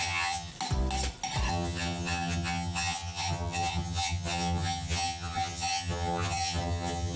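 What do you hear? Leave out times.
Chopped garlic sizzling as it fries in a stainless-steel pan, with a utensil scraping and tapping the pan in many quick, irregular clicks as it is stirred.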